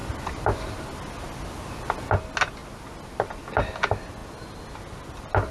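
Irregular sharp clicks and knocks of a hand tool and metal parts being handled on a partly dismantled two-stroke chainsaw, about seven in all, some with a short metallic ring; the loudest comes about three and a half seconds in.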